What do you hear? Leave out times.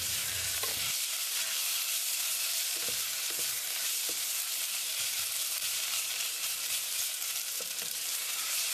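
Sliced onions sizzling as they fry in a pot, with a spatula stirring and scraping through them.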